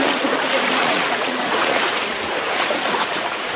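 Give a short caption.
Steady rush of river water.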